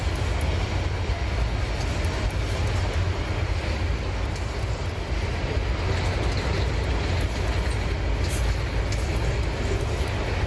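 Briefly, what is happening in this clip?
Freight train wagons rolling past on the rails: a steady, loud rumble.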